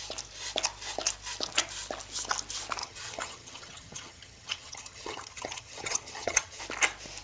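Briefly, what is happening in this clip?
Dog eating chicken soup close to the microphone.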